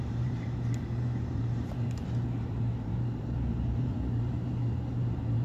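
Steady low mechanical hum with an even hiss over it and a few faint ticks.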